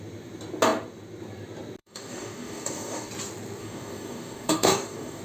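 A metal spatula stirring and knocking against a karahi of simmering fish curry: one sharp knock about a second in and two quick knocks near the end, over a steady low bubbling hiss.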